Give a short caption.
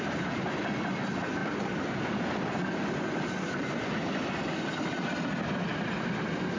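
Freight train of loaded container flat cars rolling past close by: a loud, steady rumble of steel wheels on the rails with a thin steady ringing tone above it.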